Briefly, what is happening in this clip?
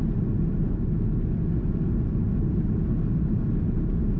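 Airbus A330-300 taking off, heard from inside the cabin: the engines at takeoff power with a steady, deep, loud rumble that carries on unchanged through the takeoff roll and liftoff.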